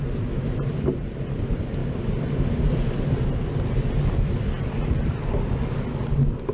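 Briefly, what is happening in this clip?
Steady wind noise on the microphone with the hiss of bicycle tyres on a rain-soaked road, as a bike is ridden through the wet.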